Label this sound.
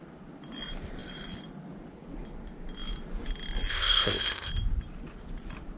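fishing reel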